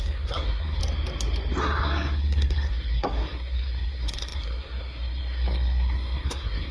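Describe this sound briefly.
Hand work with tools on the underside of a car: scattered sharp clicks and knocks of a tool and metal parts being handled, with a few short scrapes, over a steady low hum.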